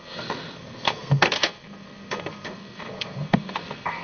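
Clicks and clatter from a multi-line desk telephone as its line button is pressed and the handset is handled: a quick cluster of sharp clicks about a second in, then a few lighter ones near the end.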